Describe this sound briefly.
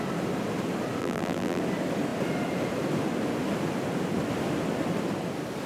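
Waterfall pouring down a rock face into a pool: a steady, loud rush of falling water.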